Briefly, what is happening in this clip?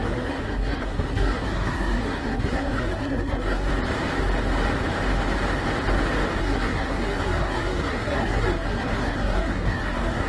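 Car driving along the road: steady engine hum with tyre and wind noise.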